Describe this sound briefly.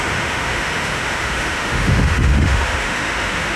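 Steady rain of a thunderstorm.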